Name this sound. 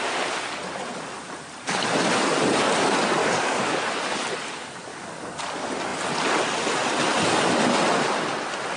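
waves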